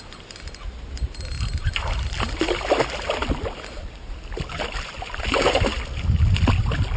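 A hooked pike thrashing at the water's surface, splashing again and again from about one and a half seconds in. A low rumble builds near the end.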